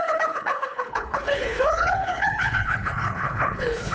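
A man laughing maniacally: a long run of rapid laughs whose pitch swoops up and down.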